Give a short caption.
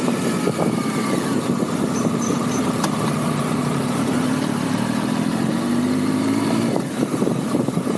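Triumph Tiger 1050 Sport's inline three-cylinder engine breathing through an SC-Project SC1-R titanium muffler, riding and accelerating hard. Its pitch climbs steeply, drops back and climbs again several times, as it revs up and shifts.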